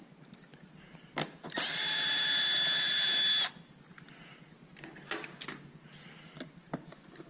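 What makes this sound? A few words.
cordless drill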